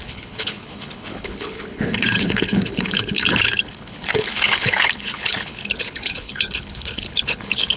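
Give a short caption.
Liquid splashing and dripping among scattered small clicks and knocks.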